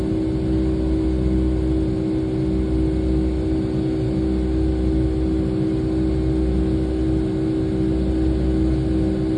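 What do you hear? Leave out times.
Pratt & Whitney PW2000 turbofans of a Boeing 757-200 heard from inside the cabin during the climb after takeoff.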